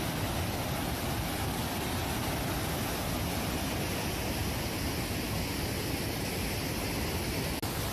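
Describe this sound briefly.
Ristafallet, a large waterfall about 14 m high and 50 m wide, and the whitewater rapids below it: a steady, unbroken rush of falling water.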